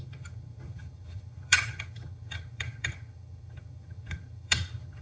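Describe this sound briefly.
Irregular clicks and taps of hands handling the plastic housing of a Soma Smart Shades 3 blind motor and pushing the solar panel's charging cable plug into its port.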